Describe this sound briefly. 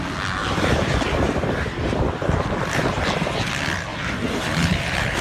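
Several motocross bikes racing, their engines running hard in a dense layered drone.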